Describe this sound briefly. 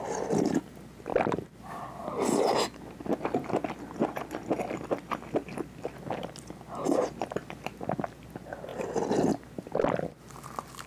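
Close-miked eating sounds: a person chewing with wet mouth sounds and crisp crunching bites at irregular intervals.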